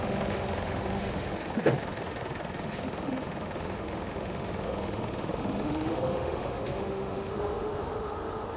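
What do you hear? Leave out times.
Diesel farm tractor engine running close by, growing louder as it nears.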